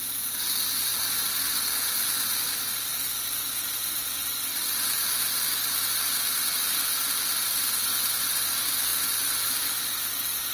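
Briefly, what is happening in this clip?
LEGO Technic gearbox run by electric motors: a steady whir of small motors and meshing plastic gears.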